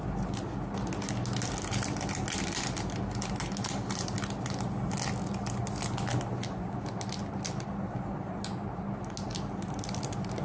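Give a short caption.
Foil Pokémon booster pack wrapper crinkling and crackling as it is handled and opened, with trading cards clicking and sliding against each other.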